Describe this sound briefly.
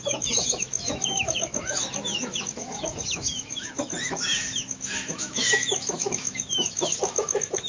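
A flock of young chicks peeping in many quick, overlapping high chirps, mixed with chicken clucking.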